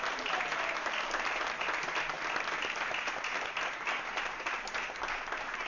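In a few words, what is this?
applause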